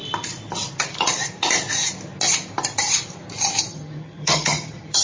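Steel spoon scraping and clinking against stainless steel bowls while scooping soft boiled dal from one bowl into another: irregular clinks and scrapes, the loudest about four and a half seconds in.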